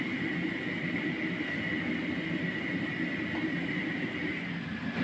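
Whole mud crabs deep-frying in a wok of bubbling oil: a steady sizzle and crackle over a constant low rumble.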